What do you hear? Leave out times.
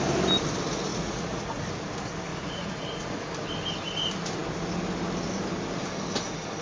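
Bus running on the road, heard from the driver's cab: a steady engine and road rumble.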